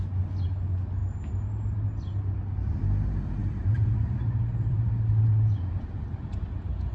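Pickup truck driving across a railroad grade crossing: a low engine and road rumble that grows louder as it passes, about four to six seconds in.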